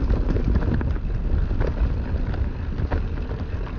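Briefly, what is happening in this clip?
Mountain bike being ridden on a trail: wind buffeting the microphone in surges, with frequent clicks and knocks from the bike rattling over rough ground.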